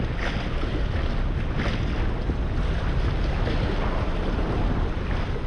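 Strong wind buffeting the microphone in a steady low rumble, with the wash of waves behind it.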